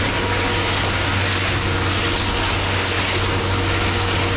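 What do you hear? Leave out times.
Motorboat running at speed: a steady low engine drone under the rush and splash of water thrown off the hull, with wind noise.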